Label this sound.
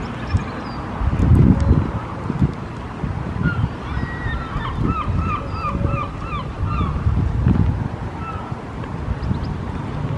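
bird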